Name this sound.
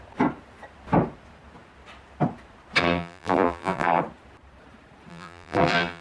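wood carving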